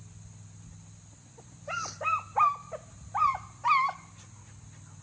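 Beagles yelping and barking excitedly: a quick run of five or six short, high yelps between about two and four seconds in.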